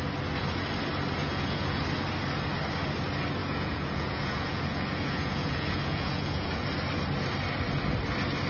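Heavy diesel engines of an asphalt paver and a tipper truck unloading into it, running steadily: an even low hum with a broad rushing noise over it.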